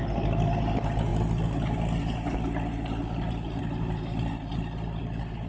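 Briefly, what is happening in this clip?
Ursus C-360 tractor's four-cylinder diesel engine running steadily under load while pulling a mounted plough through stubble.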